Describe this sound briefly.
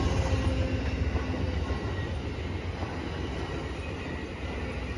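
Amtrak passenger train passing close by.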